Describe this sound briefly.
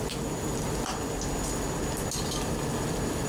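Flour-battered jackfruit pieces deep-frying in oil in an aluminium wok, giving a steady sizzle. A few sharp clinks come now and then as a slotted metal spatula turns the pieces against the pan.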